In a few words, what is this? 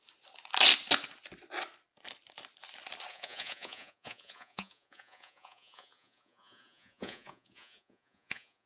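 packaging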